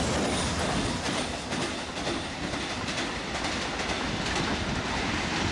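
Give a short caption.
Amtrak passenger train with stainless-steel Amfleet coaches passing close by at speed: a steady rush and clatter of wheels on the rails.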